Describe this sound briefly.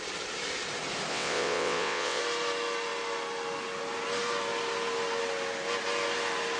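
Shay geared steam locomotives of the Yosemite Mountain Sugar Pine Railroad sounding their steam whistles: four long blasts.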